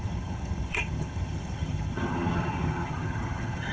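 A single sharp click about a second in as a square resin diamond drill is set down on the canvas with a drill pen.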